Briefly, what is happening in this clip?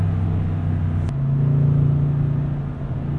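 Exhaust note of a 2020 Toyota Tundra TRD Pro's 5.7-litre V8, heard from inside the cab as the truck accelerates down the road.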